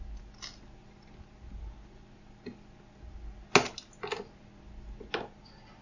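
Sharp clicks and taps of small tools and phone parts being handled and set down on a hard bench during smartphone disassembly, about five in all, the loudest about four seconds in, over soft handling rumble.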